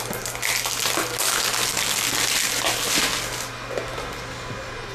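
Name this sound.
card packaging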